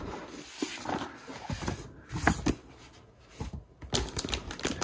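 Soft paper rustling as a printed game booklet is handled and put down, then crisp crinkling of the clear plastic bag around the game's mounted boards near the end.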